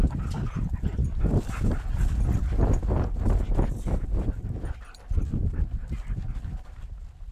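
Siberian husky breathing and panting as it moves, picked up by a GoPro strapped to its back, over a heavy low rumble from the harness-mounted camera jostling and wind on the microphone.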